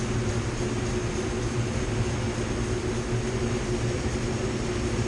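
Spray booth ventilation fans running: a steady rush of air with a low hum.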